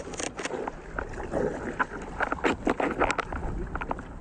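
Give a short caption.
A run of sharp clicks, taps and a brief rustle from fishing gear being handled in a small boat, busiest in the first two thirds, over a steady low rumble of wind.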